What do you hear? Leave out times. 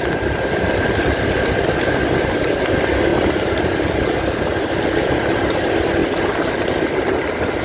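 Steady running noise of a vehicle travelling along a road, a dense even rush with a faint steady engine hum underneath.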